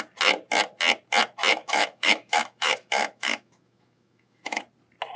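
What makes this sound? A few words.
control knob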